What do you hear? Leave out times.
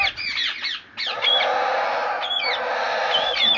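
A clutch of white Indian ringneck parrot chicks calling together: a harsh, hissing chorus in long stretches with brief breaks.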